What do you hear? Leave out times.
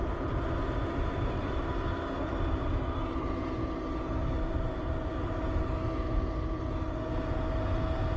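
Sur-Ron X electric bike cruising at a steady speed: the motor and drivetrain whine holds an even pitch over heavy wind rush on the handlebar-mounted microphone.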